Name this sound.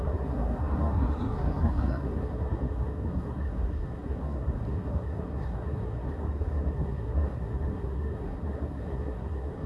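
room tone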